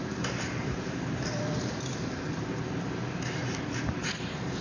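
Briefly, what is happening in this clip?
Peeled potatoes being cut into pieces on a boti, a fixed curved blade: irregular crisp cutting clicks, with rustling of the plastic sheet underneath, over a steady background hum.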